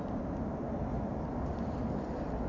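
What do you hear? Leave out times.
Steady low rumbling background noise.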